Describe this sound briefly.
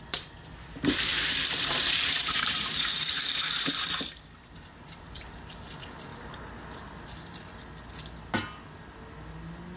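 Kitchen tap running into a stainless steel sink, splashing onto chicken wings in a metal bowl.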